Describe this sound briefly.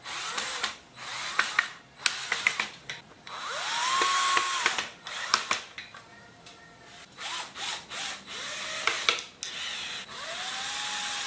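Stanley cordless drill-driver driving screws into pocket holes in a wooden frame. It runs in about eight short bursts, the motor rising in pitch and winding down with each.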